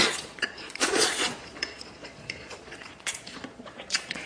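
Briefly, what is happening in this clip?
Close-miked eating: a person biting into braised beef rib meat, tender enough to come off the bone, and chewing it with wet smacking sounds in irregular bursts.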